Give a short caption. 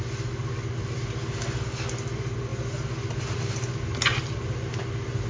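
Steady low hum of background noise.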